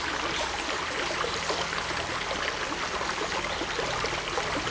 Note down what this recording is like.
Bird calls, Crowing sounds, The sound of water streams, Zoom H2n MS+XY